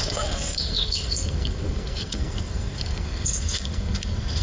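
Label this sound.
bird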